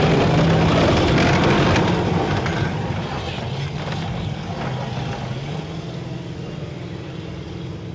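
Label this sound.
armored vehicle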